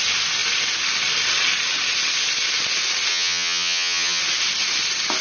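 Sliced bitter gourd (karela) sizzling steadily in hot oil on a tava, just after the slices were laid in the tempered oil.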